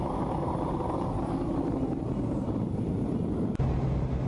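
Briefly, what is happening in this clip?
Steady drone of a small high-wing jump plane's engine and propeller, heard from inside the cabin as it runs at power through takeoff and climb.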